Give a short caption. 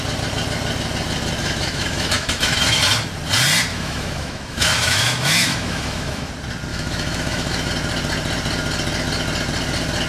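Small-block Chevy V8 in a 1977 Chevy C10 running through its old, leaking exhaust: a turbo muffler with holes in it, holes in the Y-pipe, no tailpipes.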